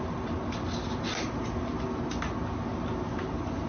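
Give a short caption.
Custom-built AR pistol being handled and its action worked to show it is clear: a few faint clicks.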